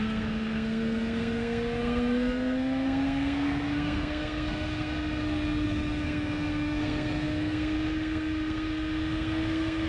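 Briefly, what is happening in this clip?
2017 BMW S1000RR's inline-four engine through an Akrapovic exhaust, ridden at speed on track.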